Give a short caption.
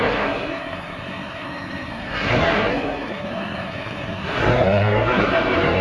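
Motor engines revving, their pitch rising and falling several times over.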